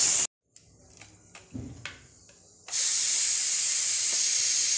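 Pressure cooker releasing its steam through the vent as the whistle weight is lifted after cooking: a loud steady hiss. The hiss cuts off suddenly after half a second, a few light clicks and knocks follow, and then the hiss comes back about three seconds in and holds steady.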